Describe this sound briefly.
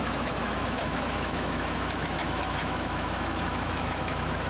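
Tractor engine running steadily and loudly as the tractor drives a working implement through field stubble.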